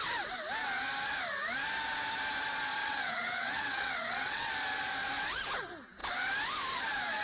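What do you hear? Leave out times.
A GEPRC CineLog 35 cinewhoop drone's brushless motors and ducted propellers whine loudly, the pitch rising and falling with throttle as it flies.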